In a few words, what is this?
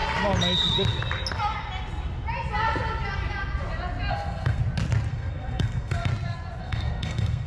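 ball bouncing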